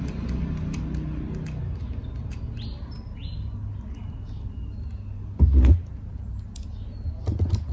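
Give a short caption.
Small clicks and taps from handling a toy RC helicopter and turning a screwdriver in its rotor head.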